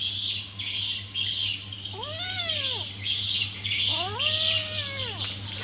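Kitten meowing twice, each meow rising and then falling in pitch, the second one longer. A high pulsing chirp, about two pulses a second, runs behind.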